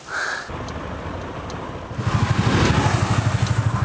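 Delivery motorcycle engine running, growing louder about two seconds in with a fast, even pulsing beat. A brief high tone sounds just before the engine comes in.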